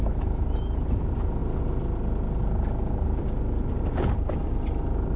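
Fishing boat's engine running steadily underway, a loud continuous low rumble, with a couple of short knocks about four seconds in.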